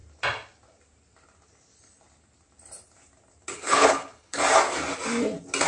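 Metal spatula scraping and stirring thick masala paste in a stainless steel pot, in repeated strokes that begin a little past halfway. Two short knocks of utensil on pot right at the start.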